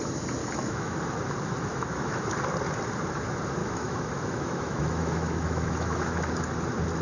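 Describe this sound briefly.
Steady rushing of water released through a dam's spillway gates into the river below.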